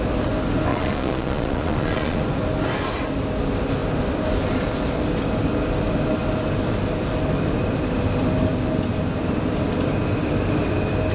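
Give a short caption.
Sawdust briquette production line machinery running.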